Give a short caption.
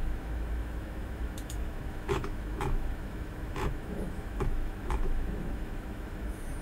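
Computer mouse clicks and scroll-wheel ticks, irregular and scattered, over a faint steady low hum.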